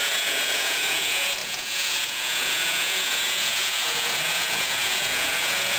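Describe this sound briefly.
HO-scale model train running on its layout, a steady whirring hiss of motor and wheels on the track.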